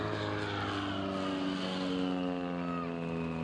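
Light high-wing aerobatic aeroplane's piston engine and propeller passing overhead. Its pitch drops steadily as it flies by and away.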